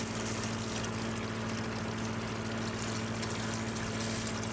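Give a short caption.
A boat's engine running steadily with a low hum, under the hiss and splash of a garden hose spraying water onto a plankton net and into a bucket.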